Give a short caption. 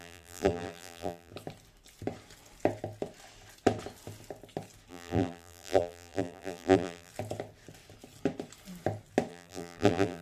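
Hands kneading soft, oily dough in a plastic bowl.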